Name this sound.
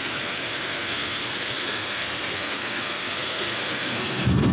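thunderstorm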